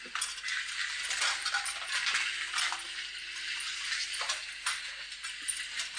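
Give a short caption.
Manual wheelchair rolling along a hard corridor floor.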